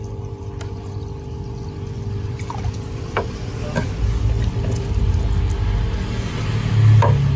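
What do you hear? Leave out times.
Artificial aquarium plants with stone bases being set into a glass aquarium by hand: scattered clicks and knocks of the bases against the glass, with some water sloshing, over a steady low hum.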